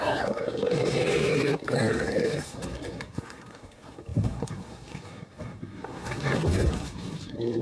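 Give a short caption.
Big cat roaring in long, loud calls.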